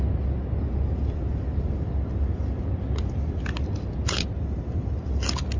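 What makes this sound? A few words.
drain fabric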